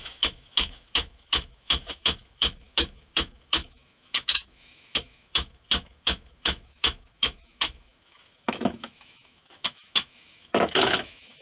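A small hammer tapping on a stack of short wooden dowels in a Mosin-Nagant rifle barrel, driving a lead slug back out of the bore. The taps are sharp and even, about three a second, then sparser with pauses, and there is a louder clatter about ten and a half seconds in.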